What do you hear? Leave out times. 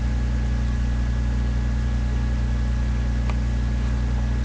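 Steady low hum with no rhythm.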